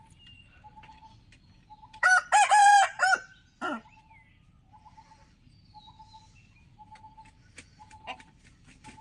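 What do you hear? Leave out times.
Rooster crowing.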